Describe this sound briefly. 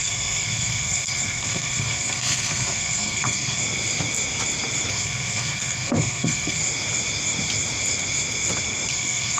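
Steady chorus of night insects, several high, even tones running together without a break.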